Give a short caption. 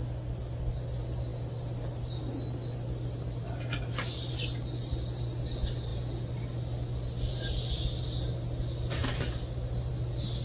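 Outdoor ambience: repeated runs of high twittering chirps over a low steady hum, with a few sharp clicks scattered through.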